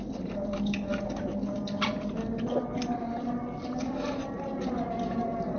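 Close-up wet chewing and mouth clicks of a person eating rice and fried food with the fingers, with a faint steady hum underneath.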